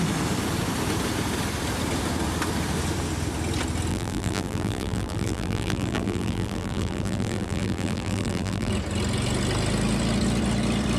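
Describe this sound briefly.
Floatplane's piston engine and propeller heard from inside the cabin: a steady drone that drops in pitch in steps as power is pulled back for the landing approach.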